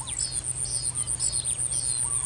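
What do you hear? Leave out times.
A pondside insect chorus makes a steady, rapid high-pitched pulsing trill throughout.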